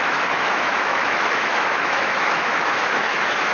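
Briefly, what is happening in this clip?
Large audience applauding, many hands clapping together in a steady, even wash of sound.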